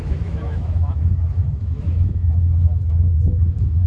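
A steady low engine rumble, with indistinct voices over it in the first couple of seconds.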